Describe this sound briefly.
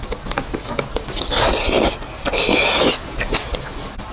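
A person eating beef bone marrow: sucking and slurping marrow from cut bone pieces, with wet chewing and lip smacks. Several louder slurps stand out among many small clicks of fingers and a spoon on the bones.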